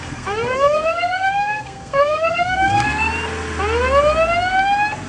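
Fire engine siren wailing in three rising sweeps, each about a second and a half long, over a low rumble.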